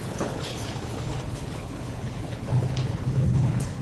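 A few faint, scattered taps and knocks over a low room hum, with a low rumble about three seconds in, typical of footsteps and a microphone being handled.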